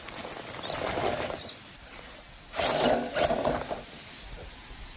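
Electric RC rock crawler on a Holmes Hobbies Sherpa chassis running up a rock in two short bursts of throttle, its motor and gears whirring. The first burst is softer, about a second in, and the second is louder, just past the middle.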